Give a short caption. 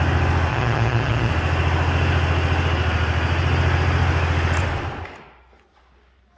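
2005 Honda VT125 Shadow's 125 cc V-twin idling.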